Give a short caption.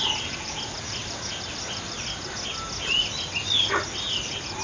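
Insects chirring steadily in a high, even drone.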